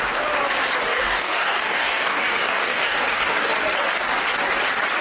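A large audience applauding steadily, with a few voices faintly audible through the clapping.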